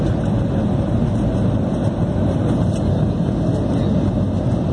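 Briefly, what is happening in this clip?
Airliner cabin noise during the landing approach: a steady, deep rush of engines and airflow heard from inside the passenger cabin.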